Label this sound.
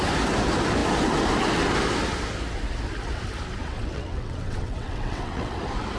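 waves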